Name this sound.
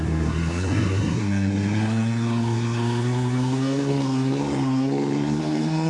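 truck engine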